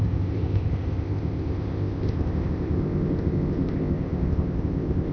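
Steady low rumble of a moving vehicle heard from inside, with a short knock right at the start.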